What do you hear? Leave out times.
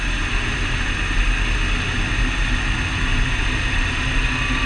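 Massey Ferguson 6480 tractor's six-cylinder diesel engine running steadily at road speed, heard from inside the cab: a steady low rumble with a faint high whine over it.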